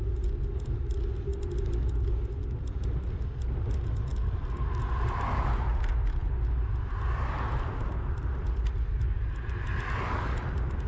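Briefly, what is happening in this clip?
Wind rumbling and buffeting on the microphone of a camera on a moving bicycle, steady throughout.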